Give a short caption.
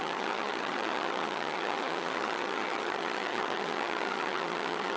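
A steady, even hiss with a couple of brief soft knocks.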